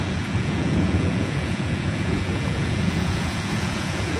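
Heavy rainstorm over a flooded street: a steady rushing hiss of rain and water over an even low rumble.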